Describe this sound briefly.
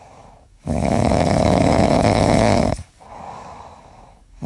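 A sleeping pet snoring loudly.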